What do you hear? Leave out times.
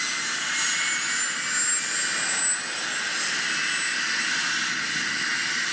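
Airbus H145 helicopter's turboshaft engine starting up.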